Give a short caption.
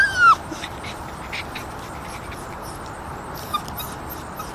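Six-week-old Alaskan Malamute puppies whining and yipping in short, high-pitched calls.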